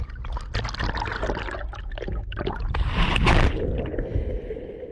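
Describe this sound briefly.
Sea water splashing and sloshing against a boat's hull, with wind on the microphone.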